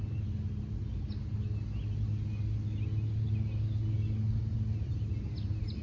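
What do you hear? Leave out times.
Outdoor ambience: a steady low mechanical hum throughout.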